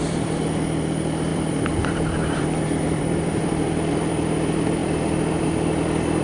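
Honda Dio scooter engine running at an even cruising speed, a steady hum under road noise.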